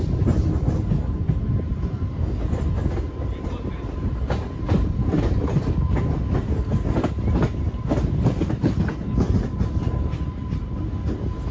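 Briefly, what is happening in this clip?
Electric suburban local train (EMU) running, heard from its open doorway: a steady rumble with the wheels clattering irregularly over rail joints and points. A faint steady whine runs through most of it.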